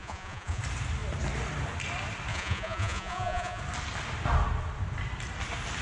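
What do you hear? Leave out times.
Ice hockey rink ambience in a large echoing arena: scattered distant shouts and calls from players and onlookers, with occasional sharp knocks.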